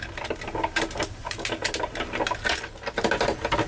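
Hand-cranked Cuttlebug die-cutting machine feeding a cutting die and plastic sheet between its plates through the rollers, a quick irregular run of clicks and creaks from the crank and rollers.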